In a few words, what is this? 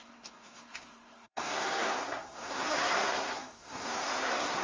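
metalworking tools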